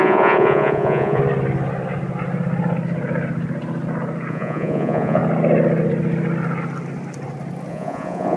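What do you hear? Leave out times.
Propeller airplane flying aerobatics overhead, its engine note slowly rising and falling in pitch through the loops and dives.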